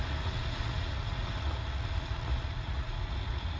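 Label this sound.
airplane engine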